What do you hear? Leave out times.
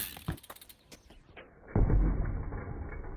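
BMX bike's freewheel hub ratcheting, with sharp clicks and knocks of the bike's parts and tyres on the pavement.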